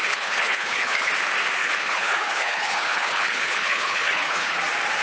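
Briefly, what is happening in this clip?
Large crowd applauding steadily, a dense unbroken patter of clapping.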